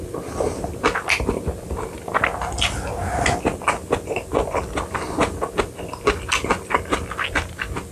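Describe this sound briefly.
Close-miked eating of curry rice with glass noodles.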